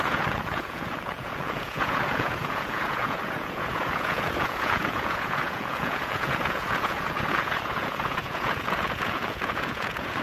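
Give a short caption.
Steady rush of wind on the microphone, with road noise from a motorcycle riding at speed.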